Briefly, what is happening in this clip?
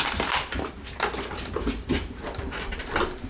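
Scattered knocks and clicks.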